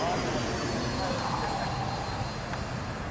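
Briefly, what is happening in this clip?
Electric ducted fans of a Freewing F-22 RC jet on 8S power flying past.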